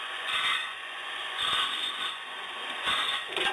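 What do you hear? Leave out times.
Circular saw blade of a homemade branch chipper cutting through branches.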